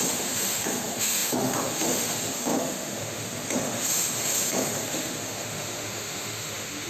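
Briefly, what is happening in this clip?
Commercial gas wok burner running with a steady rushing hiss under a wok of simmering vegetables and liquid.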